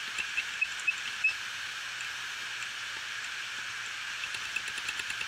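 Seagate Barracuda 7200.11 hard drive running with its cover off: the spinning platter gives a steady whir and hiss while the head arm sweeps back and forth, ticking about five times a second, with three sharper clicks in the first second and a half. The ticking pauses for a couple of seconds in the middle and resumes near the end. The heads keep seeking on a drive already dead from the SD15 firmware fault.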